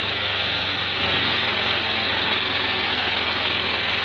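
Farm tractor's diesel engine running steadily as the tractor drives along a dirt road, a loud, even clatter and hum.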